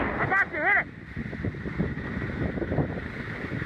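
Wind rushing over the microphone of a camera moving fast down a snow run. About half a second in, a person gives two short, high-pitched shouts.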